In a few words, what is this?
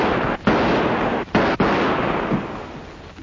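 gunshot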